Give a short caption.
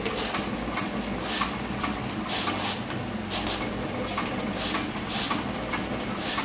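Large-format inkjet printer at work: its print-head carriage sweeps back and forth in a quick repeating series of passes over the machine's steady hum.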